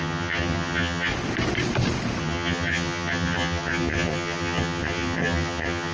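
Stylus tip tapping and sliding on a tablet's glass screen during handwriting: faint, irregular small clicks, a few each second.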